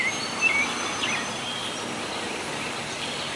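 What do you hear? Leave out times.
Birds chirping.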